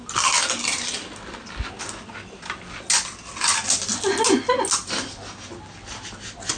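Crisp pani puri shells cracked and eaten in quick mouthfuls, with bursts of crunching and mouth noise and a short muffled laugh about two-thirds of the way through.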